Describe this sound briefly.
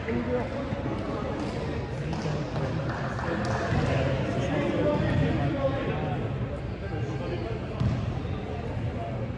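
Indoor volleyball match in an echoing sports hall: players calling out and shouting, and a volleyball bouncing and being struck.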